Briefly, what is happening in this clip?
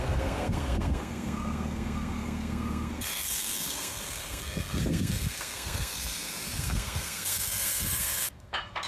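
Boatyard travel hoist's engine running.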